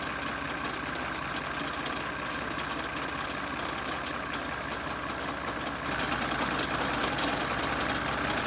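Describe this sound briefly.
Type 69-II tank's V12 diesel engine idling steadily, with a few abrupt changes in tone and level.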